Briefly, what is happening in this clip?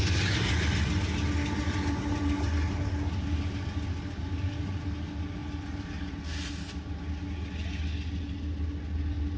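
Double-stack container freight train rolling along below, giving a steady low rumble with a diesel hum.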